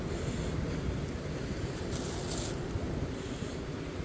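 Wind buffeting the microphone over a steady wash of ocean surf, with a brief scrape about two seconds in.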